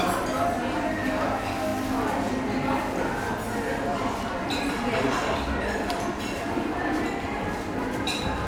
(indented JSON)
{
  "title": "Lubiatowo, Wiktoria holiday resort - canteen",
  "date": "2015-08-16 16:21:00",
  "description": "at a resort canteen. lots of guests having late dinner/early supper. the place was rather busy. order number and dish name are announced through crappy pa system. the owner and the girl at the counter talk to a microphone which is attached to a wall with duck tape.",
  "latitude": "54.81",
  "longitude": "17.83",
  "altitude": "14",
  "timezone": "Europe/Warsaw"
}